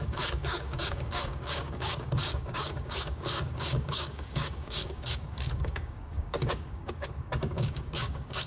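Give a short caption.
Ratcheting screwdriver-handle driver with an 8mm socket clicking back and forth as it undoes a car door speaker's mounting bolts.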